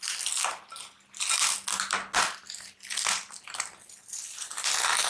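Plastic cling film being pulled off a glass bowl and crumpled, in a run of irregular crinkling crackles with a sharp crackle a little over halfway through.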